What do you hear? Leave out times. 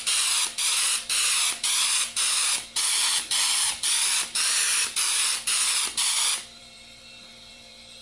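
Airbrush fitted with a homemade screen-covered nozzle cap, spraying paint to spatter a speckled granite effect.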